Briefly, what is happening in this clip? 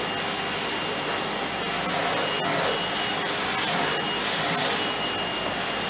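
Vacuum cleaner running steadily with a constant motor whine as its hose nozzle is worked over the floor.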